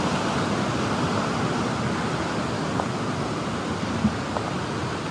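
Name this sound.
waterfall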